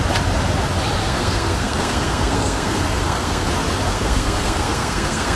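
Steady low outdoor rumble under a forest walk, with a few faint, short high chirps from small birds and soft footsteps on the path.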